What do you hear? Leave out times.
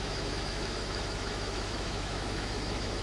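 Engine running steadily at idle, with linseed grain pouring from a tipped truck bin into a grain auger's hopper.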